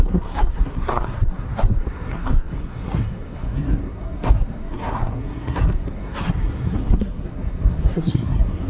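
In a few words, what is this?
footsteps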